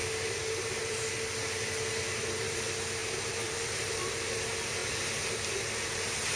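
Chain-driven lift machinery running, a steady mechanical drone with a constant hum under it.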